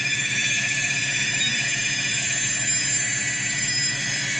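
XK X380 quadcopter's brushless motors spinning without propellers at full throttle: a steady, many-toned electric whine.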